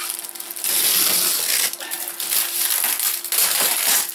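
Packing tape and plastic wrapping ripped and peeled off a cardboard box, in about three long rasping tears.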